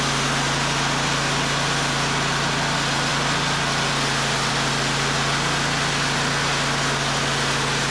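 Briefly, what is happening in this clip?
Portable band sawmill's engine running steadily under load as the band blade cuts a board from a dark cherry log.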